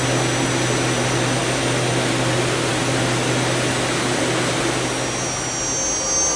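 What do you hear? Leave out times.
Doosan Puma 2000SY CNC lathe running under power with its spindle turning: a steady machine whirr over a low hum.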